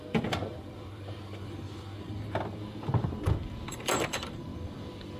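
Bottles and cans knocking and clinking as someone rummages in a small cabinet: a few separate sharp knocks, then a heavier thud about three and a half seconds in followed by a quick cluster of bright clinks.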